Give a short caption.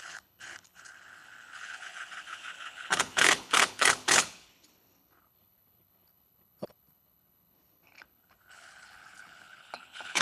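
Cordless impact driver driving structural screws through a railing post's steel base plate, in two runs.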